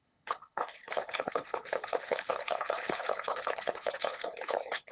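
Raw eggs being beaten briskly in a plastic bowl: quick, rhythmic strokes of a whisk clicking and splashing through the liquid, several a second, starting about half a second in.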